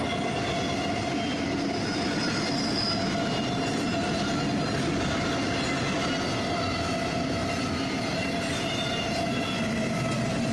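Double-stack intermodal well cars of a freight train rolling past at speed: a loud, steady rumble of steel wheels on rail, with a steady whining tone over it.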